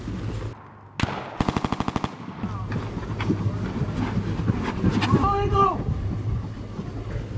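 A rapid burst of automatic gunfire from a rifle or machine gun, about a dozen evenly spaced shots in under a second, a little over half a second in. A loud shouted voice follows about two-thirds of the way through.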